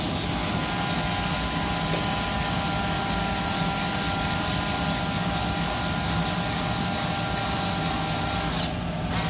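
Linear actuator motor in the DuCTT robot's strut running with a steady whine and hiss. It stops briefly about eight and a half seconds in, then starts again.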